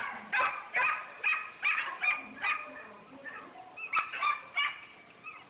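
Border collie barking in a steady series of short barks, about two a second, growing fainter and stopping about four and a half seconds in.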